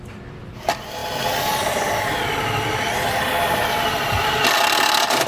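Cordless drill driving a self-tapping screw through a ground wire's ring terminal into sheet metal. After a click about half a second in, the motor whines steadily, gets louder and rougher near the end as the screw seats, then stops.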